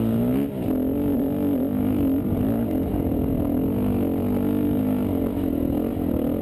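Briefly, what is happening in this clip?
KTM 350 EXC-F dirt bike's single-cylinder four-stroke engine running hard on an uphill trail, its pitch rising and falling continually as the throttle opens and closes.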